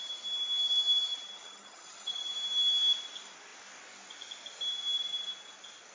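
Max-speed warning buzzer on a homemade Arduino self-balancing scooter sounding one steady high tone in three long beeps of about one to two seconds each. The beeps are its signal that the scooter has reached its speed limit.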